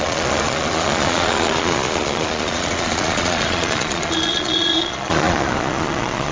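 Motor vehicle engines running in traffic held up on the road, with a vehicle horn sounding in two short honks about four and a half seconds in.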